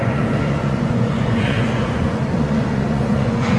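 Steady low rumble of subway station background noise, with a soft brief hiss about one and a half seconds in and another near the end.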